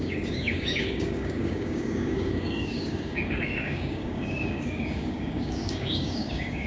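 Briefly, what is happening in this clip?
Outdoor background ambience: a steady low noise with birds chirping now and then.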